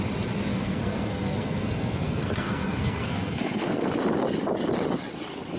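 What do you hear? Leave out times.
Car cabin noise: the engine and tyres rumble steadily as the car rolls slowly across a parking lot.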